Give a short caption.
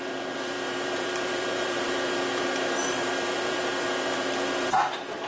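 Excel CNC milling machine running a program with a steady motor hum of several tones.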